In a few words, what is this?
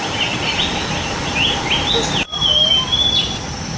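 birds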